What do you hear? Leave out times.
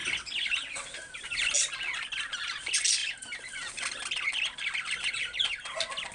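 A flock of budgerigars chattering and warbling without a break.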